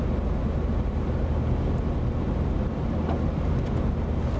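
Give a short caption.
Steady road noise inside a moving car: a continuous low engine and tyre rumble on wet pavement.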